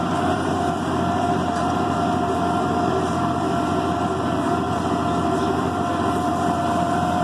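Case IH 5150 tractor's six-cylinder diesel engine running steadily under load, pulling a reversible mouldboard plough through the soil, with a steady whine above the engine note.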